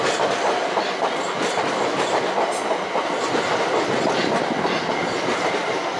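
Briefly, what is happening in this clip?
London Overground Class 378 electric multiple unit rolling slowly into the platform, its wheels clicking and clattering over points and rail joints.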